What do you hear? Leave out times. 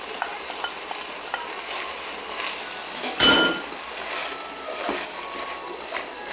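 Spoon stirring shredded chicken and rice in a pot over a steady sizzle.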